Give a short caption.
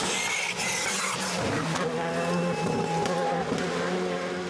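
Škoda Fabia R5 rally car's engine running hard on a gravel stage as the car comes past and pulls away. Several sharp cracks cut through the engine note.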